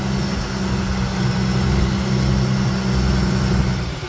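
Fishing boat's engine running steadily with a low, even drone; about four seconds in, its sound drops away and grows quieter.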